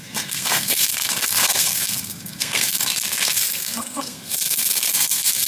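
Hens scratching and pecking through dry leaf litter and soil: irregular rustling and crackling.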